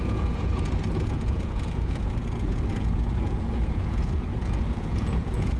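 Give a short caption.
Jeep driving over a rough dirt trail, heard from inside the cab: a steady low engine and tyre rumble with frequent knocks and rattles from the bumps.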